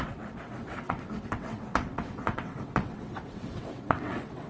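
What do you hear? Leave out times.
Chalk writing on a chalkboard: an irregular run of short taps and scratches as the letters are drawn.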